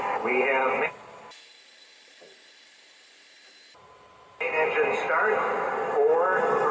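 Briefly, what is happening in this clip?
A film's soundtrack with voices, played through a computer's small speakers, so it sounds thin and radio-like.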